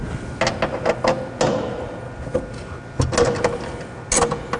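Irregular clicks and light metallic taps from a socket wrench being fitted to and worked on the bolts that hold the PCM to the firewall.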